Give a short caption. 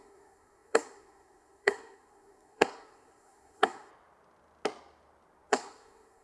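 Wood being chopped with a blade.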